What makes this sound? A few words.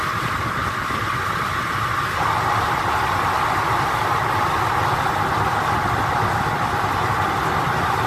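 boat engine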